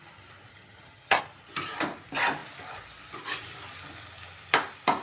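Steel spatula stirring and scraping a thick vegetable curry around a non-stick kadai, in about seven irregular strokes starting about a second in, two close together near the end. A faint steady sizzle runs underneath.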